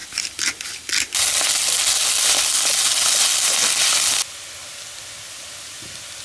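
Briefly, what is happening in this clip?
Fried rice sizzling in a non-stick frying pan while a plastic slotted spatula stirs and scrapes it in quick strokes.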